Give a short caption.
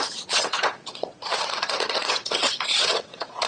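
Scissors snipping through a sheet of paper in a quick series of cuts, with the paper rustling as it is handled.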